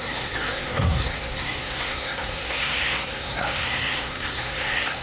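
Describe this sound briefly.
Insects chirring steadily at a high pitch.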